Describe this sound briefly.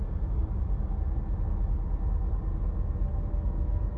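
Class 442 (Bombardier Talent 2) electric multiple unit heard from the driver's cab while under way: a steady rumble of wheels on the track, with several whines from the electric traction drive slowly rising in pitch as the train gains speed. A few short sharp clicks come through.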